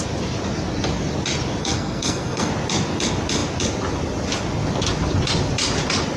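A run of sharp clicks, about three a second, starts about a second in. Near the end a stray cat begins a long, slowly falling threat yowl at a rival cat.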